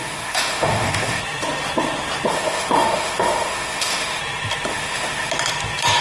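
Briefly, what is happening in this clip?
Light metallic clicks and scrapes of a screwdriver and screws working an old polyamide gasket out of the groove of a steel separator annular piston.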